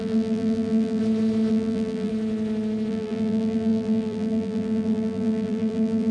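Quadcopter drone propellers humming at a steady pitch, with a fast, even pulsing in the level.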